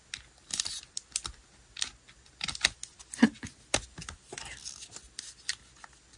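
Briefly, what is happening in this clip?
Light plastic clicks and handling rustles as a white charger's USB-C plug is fumbled into the charging port of a GoPro battery grip.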